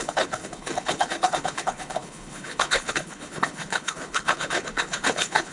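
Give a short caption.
Wooden scratch stylus scraping the black coating off a scratch-art sheet, quietly, in runs of quick short strokes broken by brief pauses.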